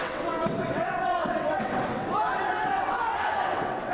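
Voices of onlookers calling out in a hall during a grappling bout, with a few dull thumps of bodies on the ring mat about a second in.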